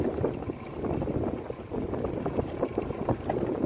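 Wind buffeting the microphone on a small boat over choppy water, a steady low rumble dotted with many small sharp knocks from waves slapping the hull.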